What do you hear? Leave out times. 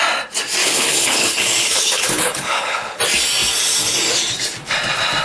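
A person panting and hissing air in and out through the open mouth.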